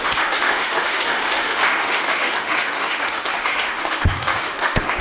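Small audience applauding, the clapping thinning out near the end, with two sharp low thumps toward the close.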